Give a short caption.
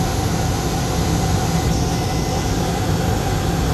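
Bench fume extractor fan running steadily: an even whir with a faint low hum.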